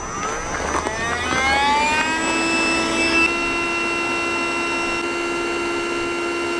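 Electric air pump starting up, its whine rising in pitch over about two and a half seconds, then running at a steady pitch while it blows air into an inflatable raft.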